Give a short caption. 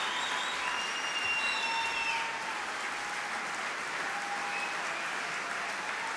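A large concert-hall audience applauding.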